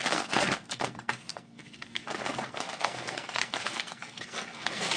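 Foil blind bag crinkling as it is handled and opened, then white paper wrapping rustling and tearing as it is pulled off a small plastic dome figure; an irregular run of crackles throughout.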